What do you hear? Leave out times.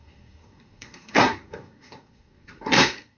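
Carrying case of a Philips reel-to-reel tape recorder being shut and handled: a few light knocks.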